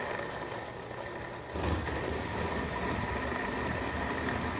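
Arno countertop blender's motor running at speed, liquefying chopped pineapple with water, sugar and chillies into a frothy liquid; a steady whine that gets louder and heavier about two seconds in.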